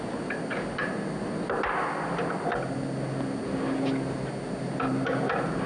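Sharp metallic clicks and clinks of steel tommy bars on the union nuts of a Burmeister & Wain K-GF marine diesel fuel valve held in a bench vise, as the nuts are worked loose. The clicks come singly and in small clusters, several of them close together a little past the middle.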